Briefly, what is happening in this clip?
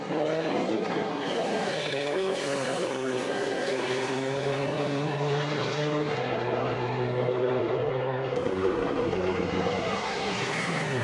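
Sauber Mercedes C11 Group C race car's twin-turbo Mercedes M119 V8 at high revs on track, its note rising and dipping through gear changes.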